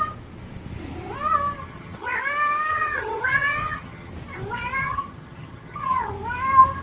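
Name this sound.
cat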